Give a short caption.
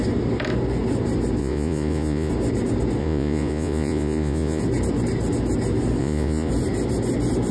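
Chalk pastel stroking across paper and fingertips rubbing the pastel into it, a soft steady rubbing.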